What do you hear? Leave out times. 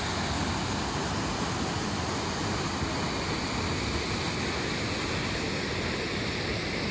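Steady rushing roar of a waterfall pouring over rock ledges into a pool.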